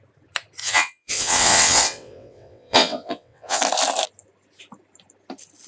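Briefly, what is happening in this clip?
Close-miked kitchen handling sounds: a couple of loud noisy bursts and a sharp metallic clink early on.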